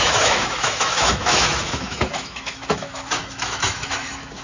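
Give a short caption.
Scrap sheet metal crumpling, cracking and clanking as it is compressed in the press box of a Copex shear baler, in repeated loud surges of crashing metal.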